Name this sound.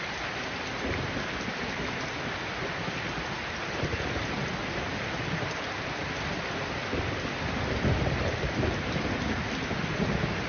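rain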